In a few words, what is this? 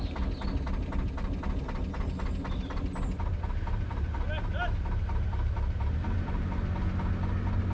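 boat engine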